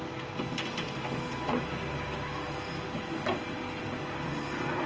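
Four light, irregularly spaced clicks and taps as the rear cargo door's latch hardware is handled and refitted by hand, the loudest a little under two seconds in, over a faint steady hum.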